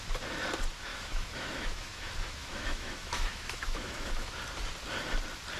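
Footsteps on wet ground in rain, with low thumps as the worn camera jolts at each step. Two sharp clicks stand out, one at the start and one about three seconds in.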